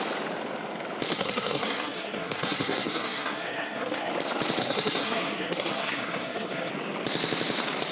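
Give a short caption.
Automatic gunfire from machine guns.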